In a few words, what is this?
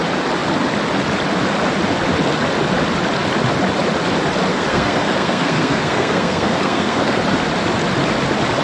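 river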